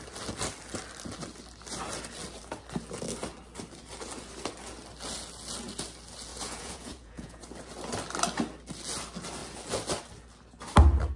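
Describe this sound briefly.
Cardboard box and plastic packaging handled and opened by hand: irregular rustling, crinkling and scraping.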